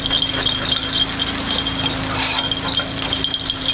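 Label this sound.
takoyaki griddle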